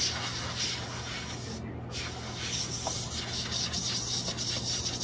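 Compressed-air duster can blowing dust out of a PC component through its straw nozzle: long hissing sprays, broken by two short pauses, one at the start and one about two seconds in.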